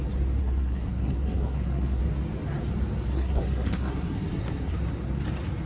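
Steady low rumble of a road vehicle's engine running close by, with faint voices in the background.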